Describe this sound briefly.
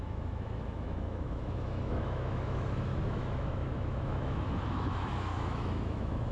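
Honda scooter's engine running steadily under way, with road and wind noise and the traffic around it.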